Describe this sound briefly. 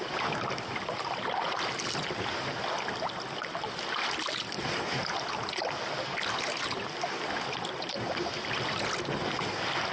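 Kayak moving through choppy water: irregular splashes and water lapping against the hull, over steady wind noise on the microphone.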